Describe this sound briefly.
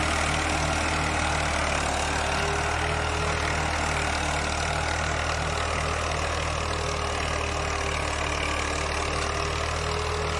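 Tractor diesel engine running steadily under load as it pulls a five-tine plough through the soil, a continuous low hum.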